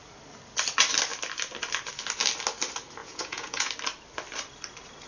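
Thin plastic packet of date paste crinkling and crackling as fingers work it, in a quick irregular run of small crackles.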